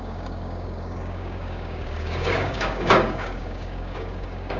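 Ford 8N tractor's four-cylinder flathead engine running at a steady low speed as it reverses the rotary cutter into brush. About two seconds in, a short burst of crackling ends in one loud sharp crack, with a few lighter cracks after it.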